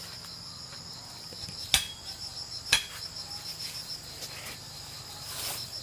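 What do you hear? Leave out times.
Insects chirping in a steady, high, fast-pulsing chorus.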